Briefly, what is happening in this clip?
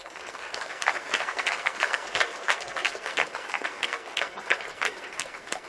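Audience applauding.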